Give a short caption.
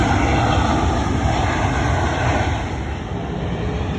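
Airliner jet engines running with a steady low rumble.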